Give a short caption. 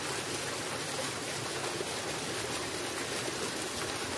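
Steady rush of running water, an even hiss without pauses.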